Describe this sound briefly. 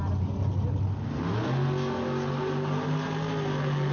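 Loud drag-racing engines revving hard during burnouts at the line.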